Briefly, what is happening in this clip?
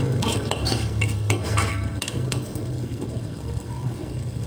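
A metal spatula scrapes and clinks against a wok, stirring shredded chayote that is sizzling in its broth.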